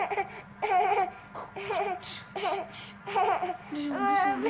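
Toddler laughing in short repeated bursts while hands clap together in a clapping game; a longer, lower voice comes in near the end.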